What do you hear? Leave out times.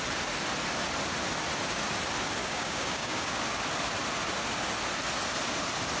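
Steady wash of surf breaking and running up a sandy beach.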